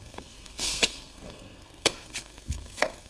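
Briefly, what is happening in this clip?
A knife chopping away the husk of tender coconuts.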